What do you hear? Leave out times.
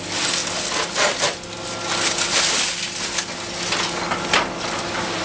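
Excavator engine and hydraulics running steadily while its hydraulic grapple clamps and moves its load, with many irregular knocks and crunches of material being gripped and dropped.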